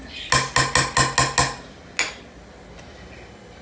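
Metal spoon rapped six times in quick succession against the rim of a glass jar, knocking thick cream off the spoon, each tap ringing briefly. One more sharp click follows about two seconds in.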